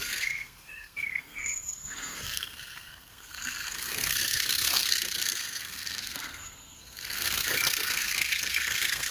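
Crested porcupine rattling its raised quills, a dry rustling hiss that comes in spells, as a warning display to scare off a threat. A few short bird chirps sound about half a second in.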